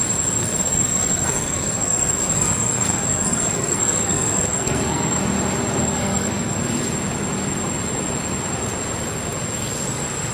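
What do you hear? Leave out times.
Outdoor ambience: a high insect drone held steady on one note, over a low background rumble, with a few faint clicks.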